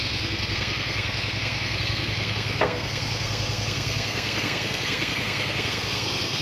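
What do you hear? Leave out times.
Sawmill machinery running steadily, an engine-like drone with a fast, even pulse.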